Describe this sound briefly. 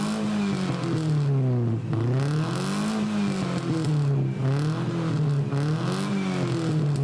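A 1996 Subaru Impreza's flat-four boxer engine heard through an aftermarket exhaust and muffler, revved over and over.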